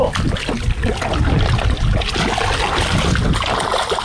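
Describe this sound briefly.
Water splashing and sloshing beside a boat hull as a hooked blue runner thrashes at the surface, with wind rumbling on the microphone.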